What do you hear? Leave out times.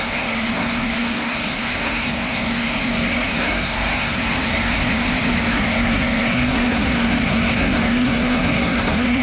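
Roller-drum potato washing machine running: a steady motor hum under the continuous hiss and splash of its water sprays washing the potatoes in the drum.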